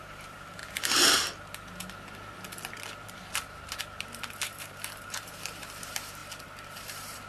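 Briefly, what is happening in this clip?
Small plastic bags of diamond painting drills handled by fingers.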